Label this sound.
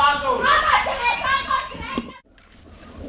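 children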